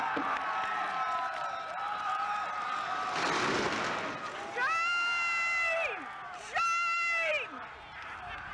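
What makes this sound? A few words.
crowd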